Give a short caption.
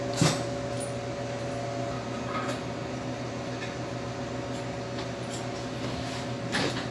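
Steady hum of laboratory equipment holding several fixed tones.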